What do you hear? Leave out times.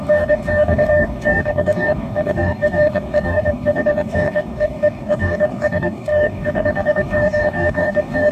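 Morse code (CW) sidetone from an Elecraft KX2 transceiver: a single steady tone switched on and off in quick dots and dashes as the operator keys a contact exchange with a paddle, with a low rumble under it.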